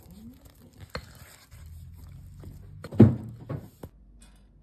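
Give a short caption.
A spatula scrapes and stirs chopped chocolate into thick brownie batter in a bowl.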